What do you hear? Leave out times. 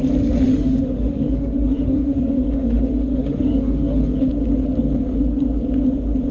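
Steady, loud rumble of a bicycle ride picked up by a GoPro Session, with road and wind noise and a constant low hum.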